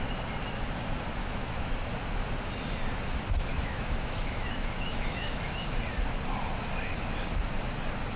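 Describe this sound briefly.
Songbirds chirping here and there over a steady low rumble, with a few dull low thumps.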